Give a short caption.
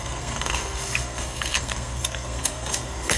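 Scissors snipping a sticker sheet: a scatter of light clicks and rustles.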